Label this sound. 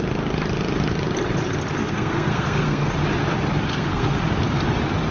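construction machinery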